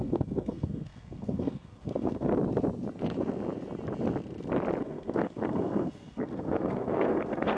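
Wind buffeting the camera microphone in uneven gusts, a rumbling noise that surges and drops from moment to moment.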